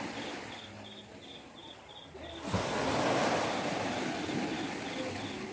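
Small sea waves washing onto a sandy beach. About halfway through, a wave breaks and the surf swells louder as it runs up the sand.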